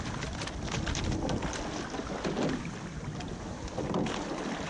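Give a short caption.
Rowing shell under way: water rushing along the hull and wind on the microphone.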